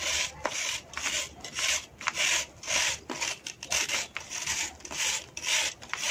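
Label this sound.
knife scraping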